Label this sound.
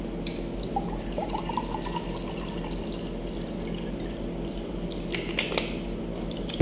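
water bottle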